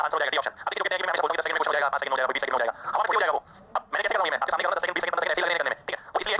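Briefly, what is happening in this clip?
Only speech: a man talking steadily in short phrases, explaining a maths problem.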